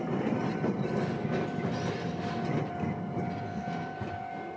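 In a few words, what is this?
streetcar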